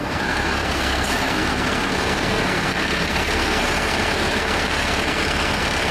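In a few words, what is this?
fire engine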